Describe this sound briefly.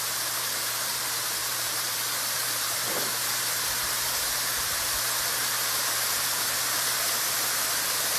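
Water splashing steadily down a tiered rock waterfall, spilling over several boulder ledges into a bed of pebbles.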